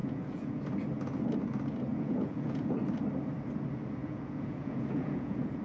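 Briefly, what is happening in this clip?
Steady running rumble of a passenger train in motion, heard from inside a carriage.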